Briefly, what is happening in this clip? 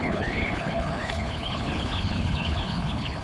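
Small birds chirping and singing in quick, short notes over a steady outdoor background hiss.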